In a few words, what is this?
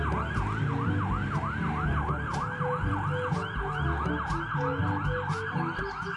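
ambulance siren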